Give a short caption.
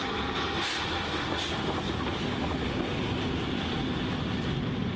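Finnish Tk3 "Pikku-Jumbo" steam locomotive No. 1136 accelerating away from a standing start.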